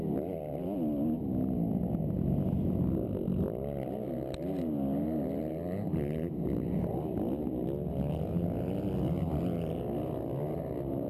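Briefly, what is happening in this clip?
On-board sound of a 250 cc four-stroke motocross bike engine racing, its pitch constantly rising and falling as the rider opens and closes the throttle and shifts through the gears.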